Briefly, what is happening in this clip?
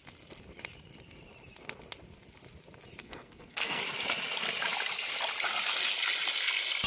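A plucked chicken being washed by hand in a metal pot of water.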